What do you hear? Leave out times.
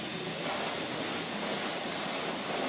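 Gauge 1 model trains running on the layout: a steady rumble and clatter of wheels on the track.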